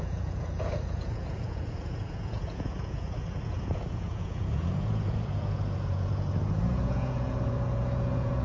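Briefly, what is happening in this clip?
Caterpillar propane-powered forklift's engine running as the forklift is driven.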